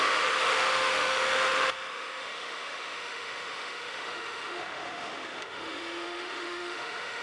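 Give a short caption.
Rockwell tabletop jigsaw switched on and cutting notches into a pine board with a freshly changed blade.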